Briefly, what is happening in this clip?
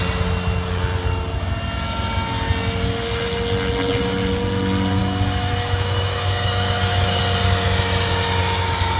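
MSH Protos 500 electric RC helicopter with a Scorpion brushless motor in flight, its rotor and motor giving a steady pitched hum.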